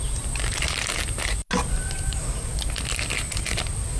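Thin plastic bag crinkling in the hands as a spoonful of mixture is put into it, with scattered faint ticks. The sound cuts out for an instant about one and a half seconds in.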